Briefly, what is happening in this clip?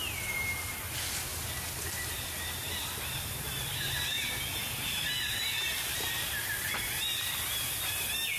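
High-pitched wild animal calls in forest: many short repeated chirps, with a few falling whistles, three in all, and occasional sharp snaps.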